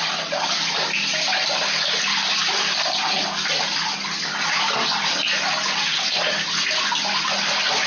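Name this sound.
shower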